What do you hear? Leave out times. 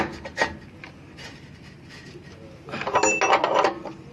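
Hands working on a water heater's heating element and wiring.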